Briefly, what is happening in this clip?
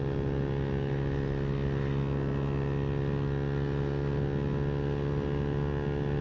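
Motorcycle exhaust through an aftermarket Pro Liner muffler while riding at a steady cruise.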